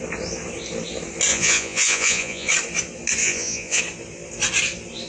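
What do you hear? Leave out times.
Kitchen utensils and dishes being handled: irregular sharp clicks and knocks.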